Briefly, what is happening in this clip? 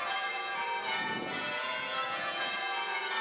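A ring of eight church bells being rung in changes: a fast, unbroken sequence of overlapping bell strikes with a steady level.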